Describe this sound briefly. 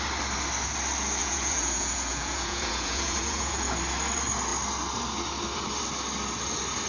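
Kobelco hydraulic excavator running as it digs and pushes soil: a steady low diesel drone that swells and eases with the load, with a faint wavering high whine.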